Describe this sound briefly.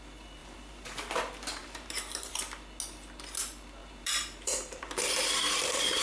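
Scattered clinks of metal against a stainless steel mixing bowl.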